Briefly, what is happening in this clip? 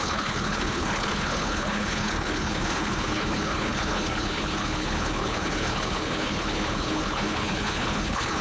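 John Deere 4450 tractor's six-cylinder turbocharged diesel idling steadily.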